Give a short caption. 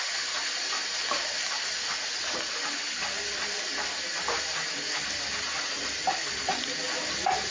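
Light knife chops and scrapes as a large knife hacks a firm peeled fruit into thin shreds by hand.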